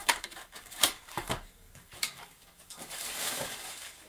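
Cardboard trading-card boxes handled and set down on a table: several sharp light knocks and taps, then a soft scraping rustle about three seconds in.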